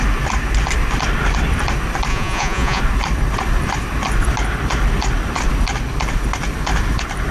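A horse's hooves clip-clopping on a tarmac road in a steady, even rhythm of about three to four hoofbeats a second.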